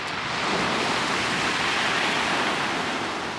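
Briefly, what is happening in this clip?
A sea wave breaking and washing up the shore.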